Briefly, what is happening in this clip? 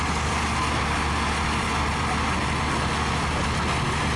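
LiuGong crawler bulldozer's diesel engine running steadily under load as the dozer pushes dirt, with a high whine that wavers up and down.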